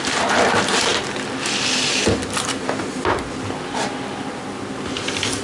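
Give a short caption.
A padded paper mailer being cut open with scissors and handled: snips and crinkling of the envelope, with scattered sharp clicks and short rustles as the package is worked open and the box inside is pulled out.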